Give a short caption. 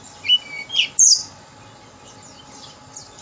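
Tledekan gunung singing.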